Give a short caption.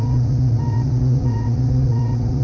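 Steady drone of a twin-engine light aircraft in flight, heard through the cockpit intercom audio feed, with a strong low hum.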